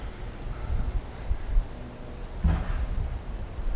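Wind buffeting the camera's microphone outdoors: a steady low rumble with uneven gusts, and a brief louder moment about two and a half seconds in.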